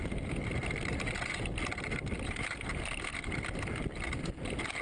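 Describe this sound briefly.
Mountain bike descending a rocky downhill trail, heard through a bike-mounted GoPro: a loud, steady rush of wind and rattle from the bike jolting over stones.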